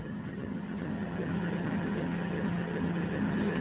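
A steady low hum with a buzzy, even tone that does not change.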